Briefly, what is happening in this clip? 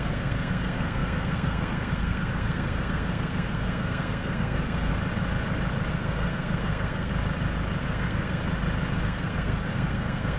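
Air compressor running with a steady, fast low pulsing rumble and a hiss, pumping air through a hose into a 4x4's off-road tyre via an inflator gauge on the valve.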